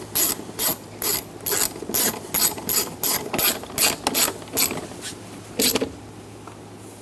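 Hand ratchet clicking about twice a second on its back-strokes as a screw is driven home in a truck's door panel. The clicking stops about five and a half seconds in, once the screw is tight.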